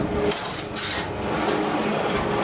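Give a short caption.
Manual chain hoist being hauled by its hand chain, lifting an engine: the chain rattles and clinks through the block in irregular runs.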